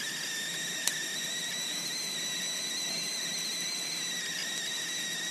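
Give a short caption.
A steady, high whistling tone held at one pitch, wavering slightly.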